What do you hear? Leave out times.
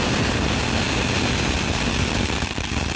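Ground fountain firework (a crackling shower) spraying sparks with a loud, dense crackling hiss.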